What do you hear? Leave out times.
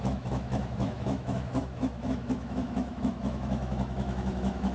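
Diesel engine of a competition pulling tractor running.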